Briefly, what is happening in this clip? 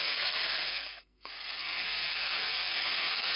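Beef rouladen searing in hot fat in a frying pan: a steady sizzle.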